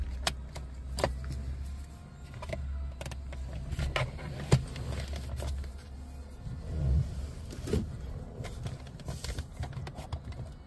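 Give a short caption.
Plastic clicking, tapping and scraping as a plastic trim tool pries the plastic cover off behind a Ram 3500's rear-view mirror, with scattered sharp clicks.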